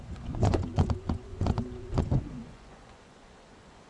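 Electric kick scooter's motor giving a steady buzzing whine for about two seconds as it moves off and turns, then cutting out. Several sharp knocks and rattles, the loudest sounds, land over the whine.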